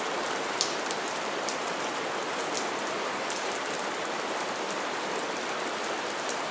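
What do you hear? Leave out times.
Steady light rain falling.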